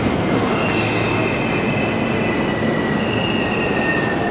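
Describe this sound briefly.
A train running at a station, a steady loud rumble.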